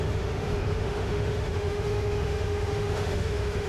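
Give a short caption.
A wooden abra water taxi's inboard diesel engine running under way.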